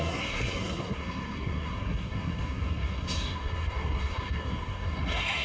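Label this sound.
train horn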